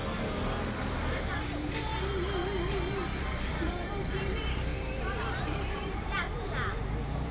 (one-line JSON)
{"title": "Ln., Zhongshan Rd., Tamsui Dist., New Taipei City - Walking in the traditional market", "date": "2015-07-21 10:50:00", "description": "Walking through the traditional market", "latitude": "25.17", "longitude": "121.44", "altitude": "19", "timezone": "Asia/Taipei"}